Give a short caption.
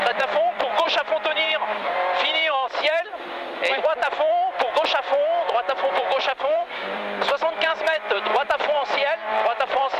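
Renault Clio Ragnotti N3 rally car's four-cylinder engine heard from inside the cabin, driven flat out, its revs rising and falling again and again. Frequent sharp knocks and rattles run through it.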